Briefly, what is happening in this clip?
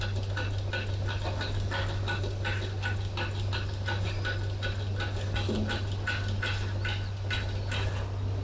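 Dog scratching and pawing at a glass balcony door with its claws.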